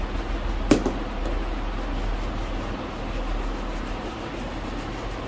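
A single sharp tap about half a second in, over steady low background noise and hum, among the quiet sounds of hand work on a shoe.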